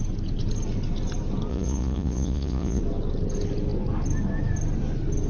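A white domestic duck dabbling in shallow water, with small splashes and clicks from its bill, over a steady low rumble. A faint high chirp repeats about twice a second.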